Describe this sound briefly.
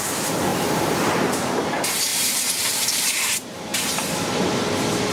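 Sawmill machinery running: a steady mechanical noise with hiss.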